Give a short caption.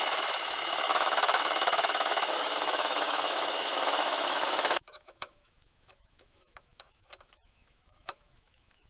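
Homemade mini lathe driven by a 24-volt motor, turning an aluminium bar with a cemented carbide cutter.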